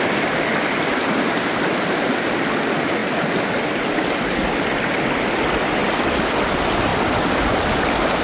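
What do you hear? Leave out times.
Shallow rocky creek running over stones.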